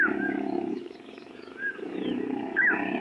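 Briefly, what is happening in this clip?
Distant vehicle engine running in uneven surges.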